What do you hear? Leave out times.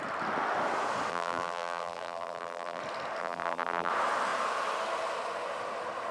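Road traffic passing a moving bicycle.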